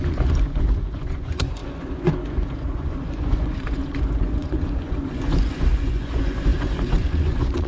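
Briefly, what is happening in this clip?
A mountain bike riding fast down a dirt singletrack: wind buffets the camera microphone in a steady deep rumble, and the tyres rumble over the dirt. The bike knocks and rattles a few times on bumps.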